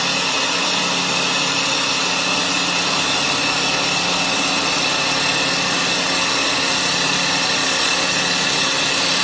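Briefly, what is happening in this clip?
Three-spindle CNC wood lathe running and cutting, its spindles turning three wooden blanks as the cutters shape them into balusters. A steady machine drone with a low, slowly pulsing hum under the cutting hiss.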